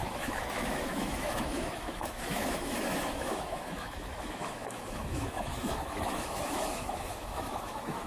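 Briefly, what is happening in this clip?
Small lake waves lapping and splashing against a rocky shore in surges, with gusty wind rumbling on the microphone.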